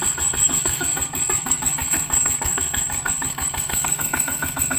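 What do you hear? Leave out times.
ZT155 two-wheel walking tractor's single-cylinder diesel engine being started.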